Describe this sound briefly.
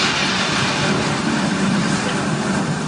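Steady crowd noise from a live theatre audience: an indistinct low murmur with no clear words.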